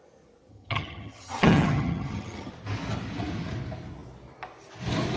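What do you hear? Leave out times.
Kitchen cabinet drawers being pulled open and pushed shut on their runners: sliding rumbles between several knocks.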